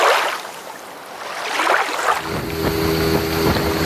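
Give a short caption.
Wind gusting against the microphone in swells.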